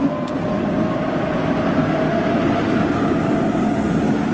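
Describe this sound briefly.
Road traffic and a passing tram: steady rolling noise from passing cars, with a faint whine that slides slowly down in pitch.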